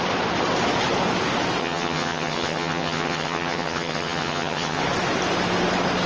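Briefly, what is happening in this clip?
Steady rain falling, with a faint low steady hum underneath.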